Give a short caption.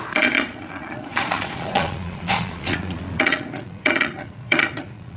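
Marbles running through a marble run.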